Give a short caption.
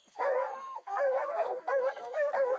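A pack of hunting hounds baying and howling nonstop at the foot of a tree, many voices overlapping. This is their tree bark, the sign that a bear is treed above them.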